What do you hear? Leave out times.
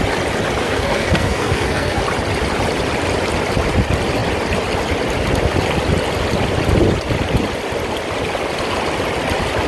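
Shallow water running and trickling over beach stones and pebbles in a steady rush.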